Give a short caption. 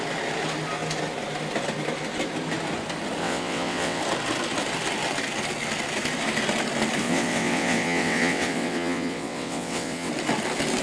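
Märklin model trains running on the layout: a steady small-motor whir with wheels rattling on the track, getting louder and quieter by turns.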